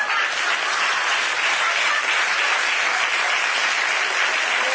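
Studio audience applauding, a steady wash of many hands clapping.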